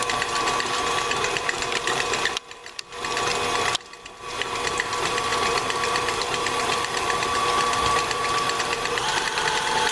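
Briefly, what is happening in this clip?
KitchenAid Classic Plus stand mixer running, its wire whip beating cream cheese and egg yolks in the steel bowl.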